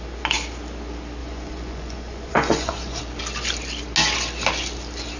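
A spatula stirring soaked glutinous rice and liquid in a rice cooker's inner pot, quiet, with a few light knocks of the spatula against the pot, the clearest about two and a half and four seconds in.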